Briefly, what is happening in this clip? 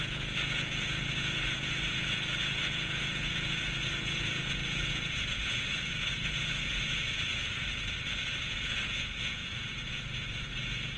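Indian Scout V-twin motorcycle cruising at steady highway speed: the engine's steady low drone under heavy wind rush on the microphone.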